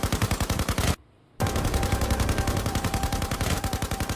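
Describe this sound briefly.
Sustained automatic rifle fire.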